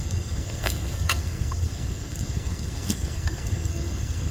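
A few light clinks of an eating utensil against a metal canteen cup, spread out over a faint steady background.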